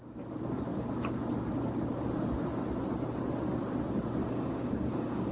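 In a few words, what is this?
engine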